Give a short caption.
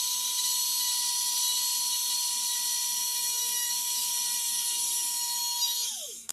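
Bosch Colt compact router running with a steady high whine while routing the edges of wooden cut-outs.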